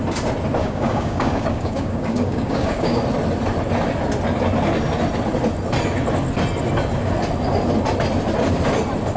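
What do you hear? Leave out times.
Passenger train's coach wheels running on the track: a steady rumble with irregular clicks and clacks as the wheels cross rail joints and points coming into a station.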